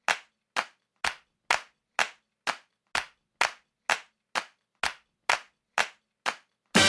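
Hand claps on a steady beat, about two a second, the count-in of a funk track; just before the end the full band comes in.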